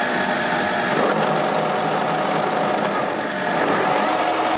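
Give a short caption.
Metal lathe running under power while cutting a steel shaft.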